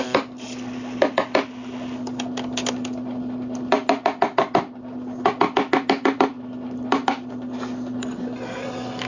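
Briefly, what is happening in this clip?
Capsule espresso machine running with a steady pump hum, broken early on by short trains of rapid clicking and later by a hissing stretch while milk is steamed.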